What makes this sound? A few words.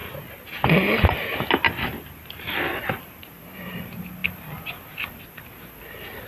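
marker cap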